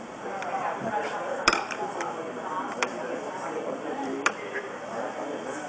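Indistinct background conversation, with three sharp clinks spread through it, the loudest about two seconds in.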